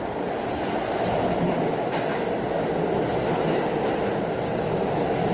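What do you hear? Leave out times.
An R46 subway train pulling into the station and braking.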